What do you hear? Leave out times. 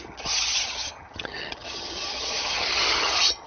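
A soft wad rubbed back and forth along a freshly ground steel scythe blade, wiping off the burr left by grinding the primary edge. It comes in four scratchy strokes.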